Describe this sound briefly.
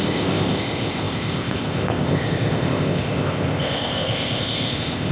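Steady low rumble of a running engine.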